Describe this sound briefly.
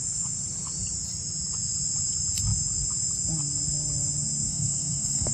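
Steady high-pitched chorus of insects, with a few faint clicks over it.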